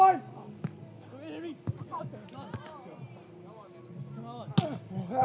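Beach volleyball rally heard faintly: a player's short shout near the start, then four sharp slaps of hands and arms on the ball spread a second or so apart, with faint calls between them.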